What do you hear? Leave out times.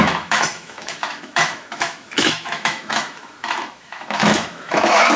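Irregular clicks and light knocks of multimeter test leads, their plastic probes and a spark plug being handled and set down on a tabletop.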